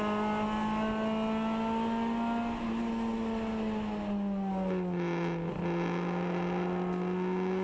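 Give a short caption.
Race saloon's engine heard from inside its stripped cabin, running hard at high revs.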